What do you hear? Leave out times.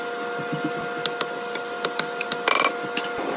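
A wooden spoon stirring soup in a pot on an electric cooktop.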